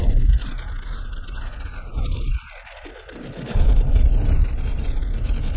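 Suzuki Jimny driving over a rutted dirt road: rough rumble and scraping road noise with no clear engine note. It drops away for about a second near the middle, then comes back.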